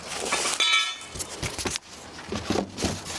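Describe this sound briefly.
Plastic wrapping and packaging crinkling and rustling while being handled.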